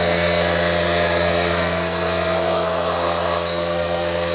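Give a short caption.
Parkside PKA 20-Li A1 cordless 20 V compressor running with a steady buzz, pumping air into a car tyre from about 1.25 bar toward its preset 2.2 bar cut-off.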